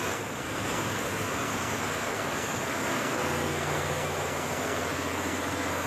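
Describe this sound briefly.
Multi-head computerised embroidery machines running and stitching: a loud, steady mechanical din from the many needle heads working together.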